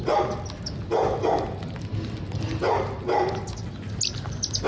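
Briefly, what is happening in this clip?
A dog barking in short bouts of sharp single barks.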